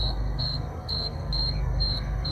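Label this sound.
cricket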